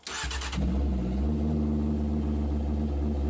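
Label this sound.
motorcycle engine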